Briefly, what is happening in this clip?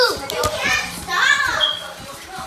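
Children's high-pitched excited cries and squeals during a chasing game, several in a row with sharp rises and falls in pitch, mixed with a couple of short knocks.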